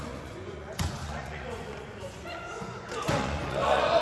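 A volleyball struck by hand twice during a rally, about a second in and again past three seconds, each smack echoing in a gym, amid players' voices.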